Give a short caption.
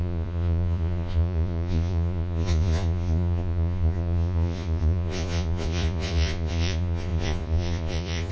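A wooden-backed shoe brush swept briskly back and forth over a polished leather shoe, buffing it: a few lighter strokes.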